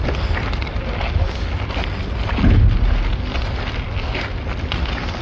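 Crunching of footsteps on a gravel path, with low wind rumble on the microphone, broken by one short, loud low sound a little under halfway through.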